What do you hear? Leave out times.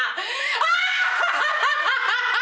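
High-pitched laughter.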